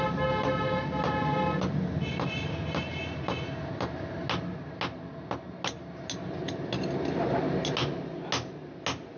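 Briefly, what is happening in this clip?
Hand hammer forging a red-hot steel blade on a steel anvil block.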